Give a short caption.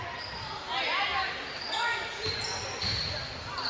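Basketball bouncing on a hardwood court during play, a string of sharp knocks, with players' and coaches' indistinct calls in a large gym.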